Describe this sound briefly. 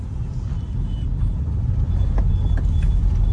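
Car driving in traffic: a steady low road and engine rumble that grows gradually louder.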